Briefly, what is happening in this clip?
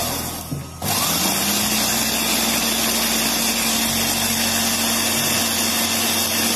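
Small electric food processor chopping whole red chillies, fried garlic and salt, run in pulses: the motor whirrs up to speed and winds down several times.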